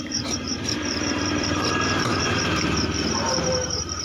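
Tailor's scissors cutting through khaki uniform cloth, with the cloth rustling on the table and a sharp click about two seconds in. A cricket chirps in rapid regular pulses behind it.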